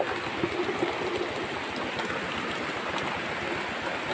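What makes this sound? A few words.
rain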